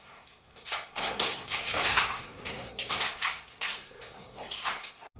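A metal wire dog pen rattling and clattering as a French bulldog scrambles over the top of its gate, in a run of irregular knocks and scrapes starting about a second in. It cuts off suddenly near the end.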